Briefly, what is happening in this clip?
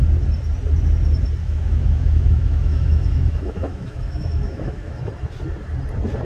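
Wind buffeting the microphone on a moving ferry's open deck.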